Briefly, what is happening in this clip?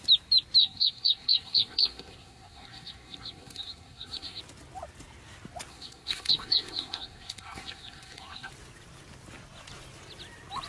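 Ducklings peeping.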